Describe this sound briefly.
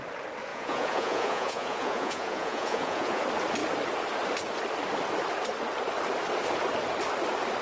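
Shallow rocky stream running steadily over stones.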